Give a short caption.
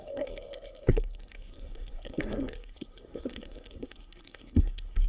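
Underwater sound picked up by a diving camera: water rushing and gurgling around the camera housing as the diver swims, with many scattered short clicks and knocks.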